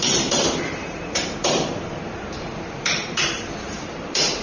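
Hammer blows, about nine sharp knocks in irregular pairs, each ringing briefly, as the aluminium cabinet frame is fitted.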